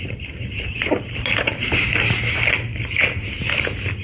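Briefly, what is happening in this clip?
A person chewing a mouthful of tender chuck pot roast close to the microphone: a string of small, irregular mouth clicks.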